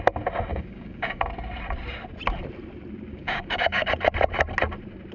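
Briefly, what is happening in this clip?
Handling noise from a camera mounted on a long pole: irregular clicks, knocks and rubbing as the pole is swung about.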